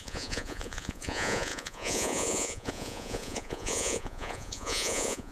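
Noodles slurped into the mouth in four long, noisy slurps, the loudest about one and a half seconds in. Wet chewing and lip-smacking clicks come before them.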